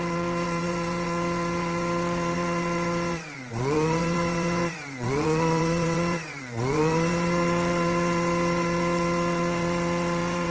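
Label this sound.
brush cutter engine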